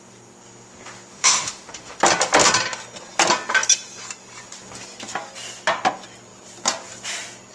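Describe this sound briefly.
Metal cookware clattering: cast iron skillets and a metal baking sheet knocking and sliding against each other as they are lifted, moved and set down. A handful of separate clanks.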